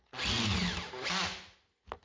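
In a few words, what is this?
electric screwdriver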